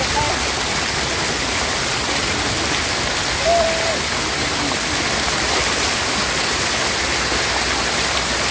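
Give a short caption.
Many jets of a dancing water fountain spraying and splashing back into the pool, a steady rush of falling water.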